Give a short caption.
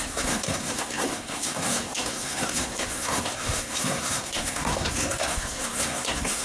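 Horses chewing grain: a run of irregular clicks and crunches from their chewing.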